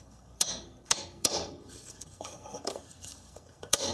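Hammer blows on a steel cold chisel, driven in to force a stubborn front axle out of the transmission: sharp metallic clanks, three in quick succession early on, then two more near the end, with lighter scraping of the chisel in between.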